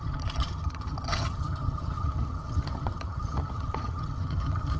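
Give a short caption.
Bicycle ridden over cracked asphalt, heard from a camera on the handlebars: a steady low rumble of wind and road noise on the microphone, with frequent clicks and rattles as the bike goes over bumps.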